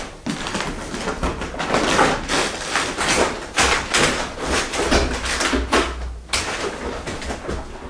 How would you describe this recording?
Old wooden floor and the loud noise it produces, when regularly walking on it. Late night coming home and putting things into place before going to sleep.